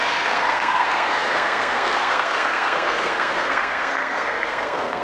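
Audience applauding, a steady clatter of clapping that begins to die down near the end.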